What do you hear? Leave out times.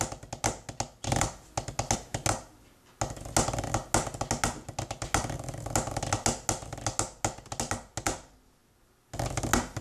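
Drumsticks tapping out a drum score on a practice pad.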